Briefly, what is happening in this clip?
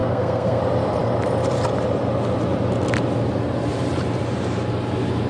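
Steady low mechanical hum, with several bursts of rustling over it.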